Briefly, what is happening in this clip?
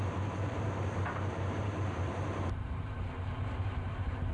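Tugboat's Nohab Polar diesel engine running steadily while towing on a taut line: an even low drone.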